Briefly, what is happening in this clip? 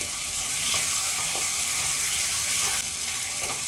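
Thick semolina and banana sweet sizzling and bubbling in a non-stick kadai on a gas flame, stirred with a wooden spatula that scrapes softly and irregularly against the pan.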